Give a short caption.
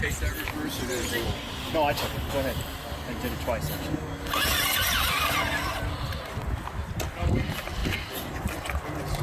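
Electric RC rock crawler driving over rocks, its motor and gears whining in stops and starts.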